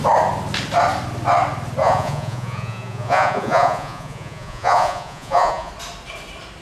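A dog barking off-screen: about eight short barks, mostly in pairs, each a sharp burst.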